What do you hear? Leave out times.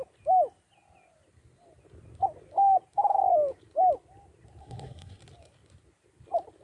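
Spotted dove cooing.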